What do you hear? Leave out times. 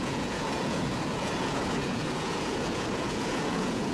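Covered hopper and gondola cars of a freight train rolling steadily past, their steel wheels on the rails making a continuous loud noise.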